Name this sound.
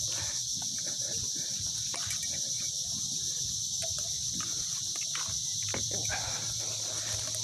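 insects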